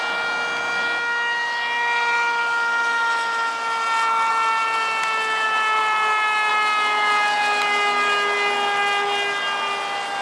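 Motor and propeller of a radio-controlled flying wing whining at a steady high pitch that sags slowly, then winds down quickly near the end.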